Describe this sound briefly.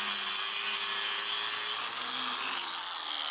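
Plasma cutter's arc hissing steadily as it cuts steel plate, set at 35 amps.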